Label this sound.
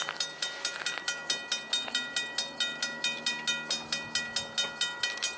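freight train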